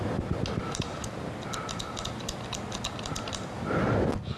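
A run of light clicks and taps from hands working at the oil cups and metal casting of a milling machine's slotting attachment, with one sharper click about four seconds in.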